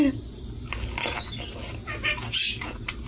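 A pet parrot gives one short squawk right at the start, followed by scattered light clicks and taps.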